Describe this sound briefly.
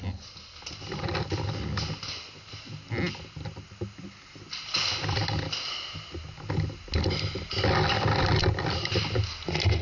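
Paintball game heard from a player-worn GoPro: irregular bursts of clatter and knocks from movement and gear.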